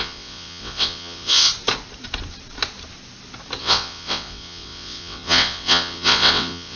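Irregular sharp plastic clicks and taps from an Acer TravelMate P214 laptop's screen bezel being pressed down by hand. The loudest click comes about one and a half seconds in, and another cluster of clicks comes a few seconds later.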